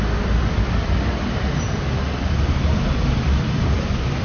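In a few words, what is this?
ambient noise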